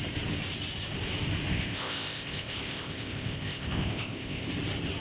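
Empty BCNHL open freight wagons rolling past on the rails: the wheels rumble and clatter steadily, with a high wheel squeal running underneath.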